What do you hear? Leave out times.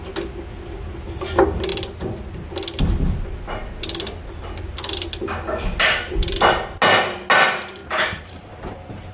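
Mechanic's hand tools at work under a truck: a ratchet wrench clicking in short runs, with scattered metal clinks and knocks, over a faint steady hum.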